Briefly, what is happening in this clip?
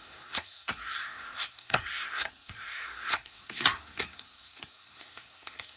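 Hands working a sheet of adhesive craft vinyl on its paper backing.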